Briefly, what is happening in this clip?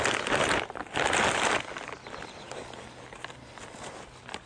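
Plastic potting-mix bag crinkling as it is handled and tipped, with potting soil pouring out into a terracotta pot.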